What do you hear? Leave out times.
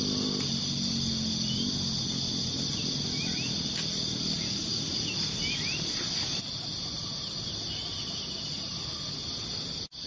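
Dawn outdoor ambience.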